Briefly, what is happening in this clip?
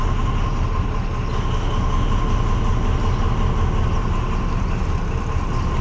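MÁV M41 diesel-hydraulic locomotive approaching slowly with a train of flat wagons.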